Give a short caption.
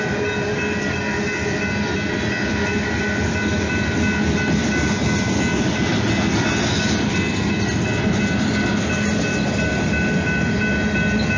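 Freight train of tank cars and covered hopper cars rolling steadily past, wheels clattering over the rail joints, with steady high-pitched ringing tones over the rumble.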